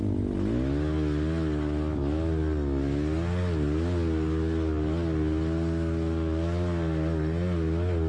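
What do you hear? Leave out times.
Off-road motorcycle engine revving, its pitch rising and falling repeatedly as the throttle works.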